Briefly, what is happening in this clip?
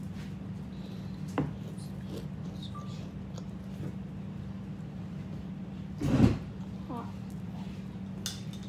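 Eating at a table: scattered taps and clatters as sandwiches and cheese balls are handled on plastic plates.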